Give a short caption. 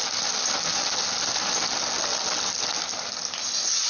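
Flour-battered stuffed kakrol (spiny gourd) pieces sizzling as they deep-fry in hot mustard oil in a kadai.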